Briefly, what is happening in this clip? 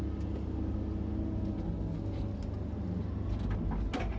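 Kobelco SK135SR excavator's diesel engine running steadily while the arm and bucket swing out over the water, heard from inside the cab.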